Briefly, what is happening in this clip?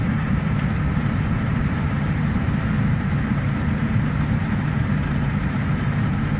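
John Deere combine's diesel engine idling with a steady, low rumble.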